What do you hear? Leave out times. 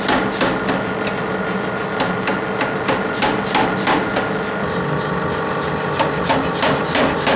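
Jupiter power hammer striking a handled top tool held on a glowing block of hot steel.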